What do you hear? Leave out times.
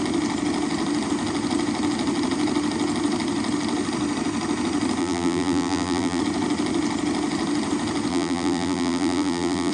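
Aquarium dosing pump's motor running with a steady hum while it pumps a manually triggered 10 ml dose.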